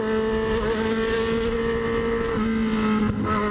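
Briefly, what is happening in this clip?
Yamaha XJ6's 600 cc inline-four with a 4-into-1 exhaust and no silencer, pulling hard from a standstill. The revs rise steeply through first gear.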